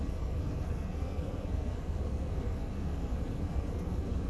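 Steady low rumble of a semi truck's diesel engine idling, heard from inside the cab.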